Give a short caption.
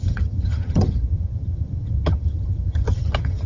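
Rustling, crinkling and small clicks of packaging being handled and a wipe packet torn open, with a cloth rubbing over a car's touchscreen.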